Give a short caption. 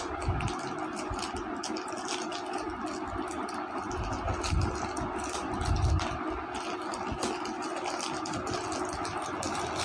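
Light clicks and clatter of small batteries and packaging being handled over a steady background hum, with a few low thuds.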